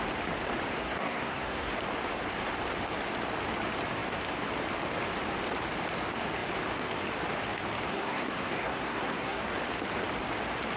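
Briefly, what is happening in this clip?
Steady rain falling on foliage, with sharper taps of single drops scattered through it.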